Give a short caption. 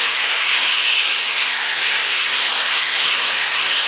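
Nilfisk GM80 canister vacuum cleaner running, a steady motor whine over loud rushing suction air that shifts as the hose nozzle is worked along furniture.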